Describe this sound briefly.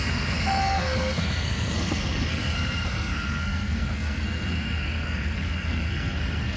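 Emergency vehicle siren sounding one slow wail over a steady low engine rumble.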